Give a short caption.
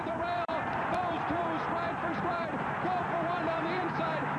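Racetrack grandstand crowd cheering and shouting through a horse race's stretch duel: a dense, unbroken din of many voices.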